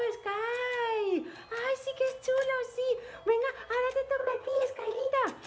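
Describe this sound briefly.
A high-pitched voice making long, wordless sliding sounds.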